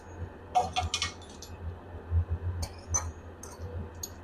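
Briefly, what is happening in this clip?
Light clicks and taps of a teaspoon against a nonstick pan as cumin seeds are tipped into a little oil.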